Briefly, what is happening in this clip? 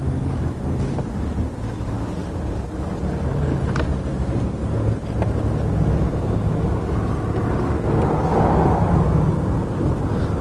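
Car engine running, heard from inside the cabin as a steady low hum.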